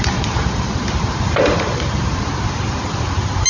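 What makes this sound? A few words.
squeaky toy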